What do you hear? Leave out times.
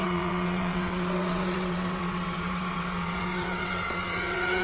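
Small drone's electric motors and propellers buzzing steadily, with higher tones that waver in pitch.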